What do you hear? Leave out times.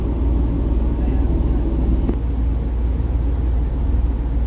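Class 144 Pacer diesel railbus's underfloor diesel engine idling at a standstill, a steady low hum heard inside the carriage that shifts in tone a few times.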